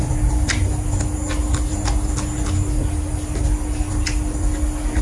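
Close-miked chewing with scattered soft mouth clicks, over a low rumble and a steady faint hum.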